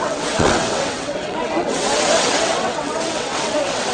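Indistinct voices of a crowd talking over one another, no single clear speaker, with a brief low thump about half a second in.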